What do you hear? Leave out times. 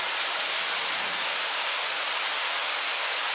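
Steady hiss of heavy rain falling during a thunderstorm.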